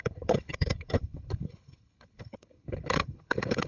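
Irregular clicks, knocks and rustles of hands and a tool handling the rusty metal casing of an e-bike hub motor, with a short pause about two seconds in and a denser burst of knocks about a second later.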